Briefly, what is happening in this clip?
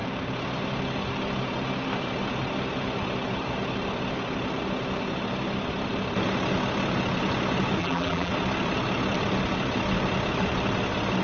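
Diesel fuel truck's engine running steadily.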